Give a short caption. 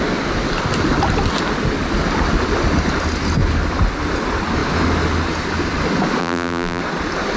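River water running steadily.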